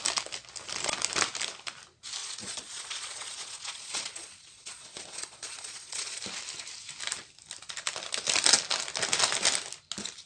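Packaging of a diamond painting kit crinkling and rustling on and off as it is handled and unwrapped.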